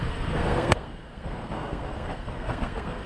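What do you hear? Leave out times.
Wind rushing over the microphone of a small camera riding on a HawkSky RC model plane in flight, with the faint steady whine of its electric motor and propeller underneath.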